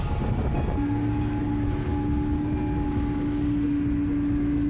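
Outboard motor running with the boat under way, over a steady rush of wind and water; a steady hum sits over it from about half a second in until shortly before the end, where there is a brief loud burst.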